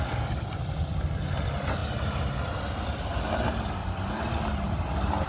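Jeep Gladiator's 3.0-litre EcoDiesel V6 running at low revs while the truck crawls over a rock ledge. Its pitch rises and falls a little with the throttle.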